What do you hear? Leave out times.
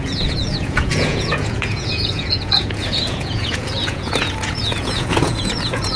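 Chicks peeping: a steady run of short, high chirps, with a few light knocks.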